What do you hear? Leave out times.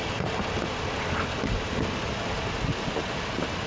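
Subaru Legacy B4 3.0R's 3.0-litre flat-six idling steadily.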